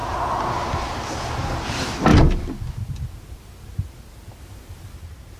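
Second-row seat of a 2019 Hyundai Santa Fe sliding along its track with a rustling, scraping noise, then stopping with one loud, heavy thump about two seconds in.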